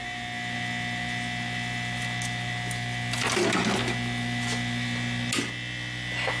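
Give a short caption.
Heat gun running with a steady hum, melting the solder on a laptop motherboard's DC power jack pins. Sharp taps come through it.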